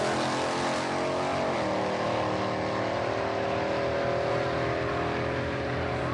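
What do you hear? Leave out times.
Loud racing engine running steadily.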